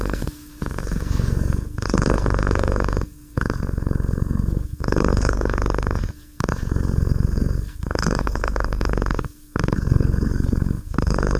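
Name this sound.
cat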